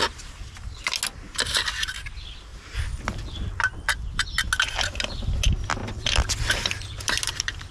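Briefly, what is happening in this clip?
Metal hand tools clicking and clinking as a ratchet and spark plug socket work a stubborn spark plug loose and back it out of a BMW N54 engine.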